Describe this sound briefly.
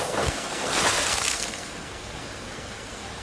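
Steady rush of running water in a banana washing tank.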